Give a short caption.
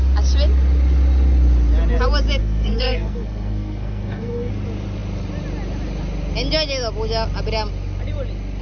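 Motorboat engine running with a strong, steady low drone under talking.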